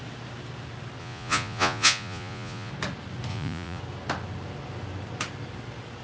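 Wood-fired rotisserie smoker running with its racks turning: a steady low hum with a handful of sharp clicks, three in quick succession about one and a half to two seconds in, the last the loudest, then a few single ones.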